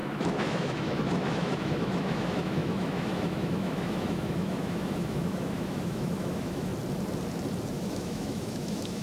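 Small decorative waterfall splashing steadily into its rock pool: a loud, even rush of falling water.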